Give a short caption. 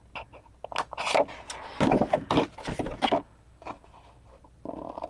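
Scissors snipping through a cardstock hanging file folder: irregular short crisp snips, with the paper rustling as the folder is handled and turned between cuts.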